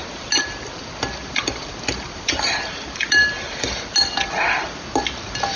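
Metal fork clinking against a glass bowl while stirring and scooping noodles: about a dozen sharp, irregular clinks. Soft chewing sounds come in between them, twice.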